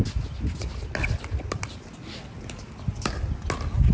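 A few sharp, separate pops of a plastic pickleball off a paddle and the hard court, with a gust of wind buffeting the microphone near the end.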